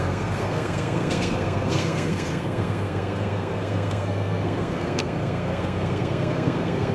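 A road vehicle's engine running with a steady low drone.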